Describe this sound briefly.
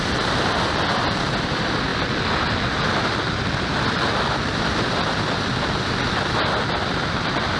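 Wind rushing steadily over the microphone of a camera mounted on an aircraft in flight, with a faint wavering tone underneath at times.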